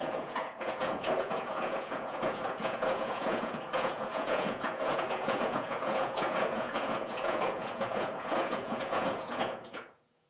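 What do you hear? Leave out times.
Washing machine running: a dense rattling, sloshing noise full of small irregular knocks.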